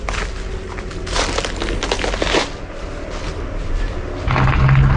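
Footsteps crunching through dry leaves and undergrowth, with brush rustling. A low steady hum comes in about four and a half seconds in.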